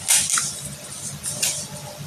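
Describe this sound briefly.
Handling noises from silk fabric being folded and marked by hand: a few short rustles and scrapes.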